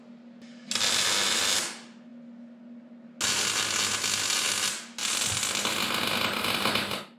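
Wire-feed (MIG) welder tack-welding. The arc sounds in three bursts: one of about a second, then two of about two seconds each close together, over a steady low hum. All sound stops abruptly near the end.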